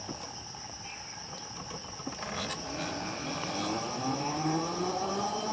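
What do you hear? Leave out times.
Homemade electric bike's 48 V 1000 W BLDC motor driving the rear wheel through a car-gearbox crown and pinion.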